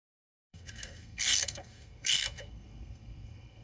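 Ratchet wrench giving two short, loud runs of rapid clicks, a little under a second apart, as it is swung back between pulls while snugging the valve cover bolts.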